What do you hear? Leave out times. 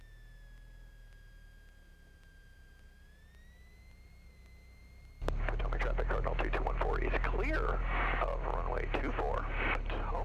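Cessna 177 Cardinal's engine heard from inside the cockpit while taxiing.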